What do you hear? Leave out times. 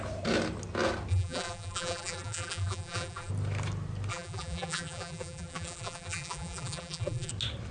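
Baby macaque chewing and crunching peanut candy. Scattered sharp crunches and clicks.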